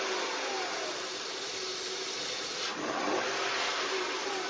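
Car engine idling and revved twice, once at the start and again about three seconds in; after each short blip the pitch falls back to idle. It is running without its home-built hydrogen (HHO) cell switched on.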